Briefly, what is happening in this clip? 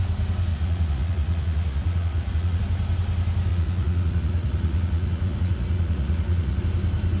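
Can-Am Defender's Rotax V-twin engine idling, a steady low rumble with an even, rapid pulse and no revving.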